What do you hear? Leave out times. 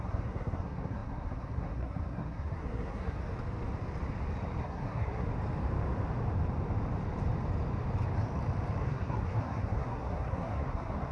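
Steady city traffic noise heard from a moving motor scooter.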